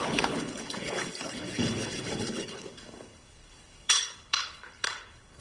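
Liquid pouring for a few seconds, then three short ringing clinks of tableware about half a second apart.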